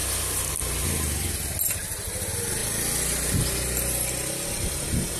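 A motor vehicle's engine running with a steady low hum, which fades out about four and a half seconds in.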